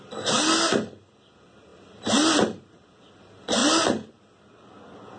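DeWalt DCD771C2 20 V cordless drill/driver run with no load in three short trigger pulls. Each time the motor and empty chuck whine up in pitch and wind back down.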